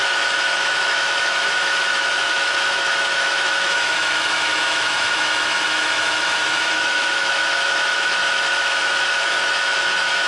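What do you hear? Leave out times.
Metal lathe running steadily with its four-jaw chuck spinning, the tool taking a turning cut on the bar. It makes a constant machine whine with a steady high tone.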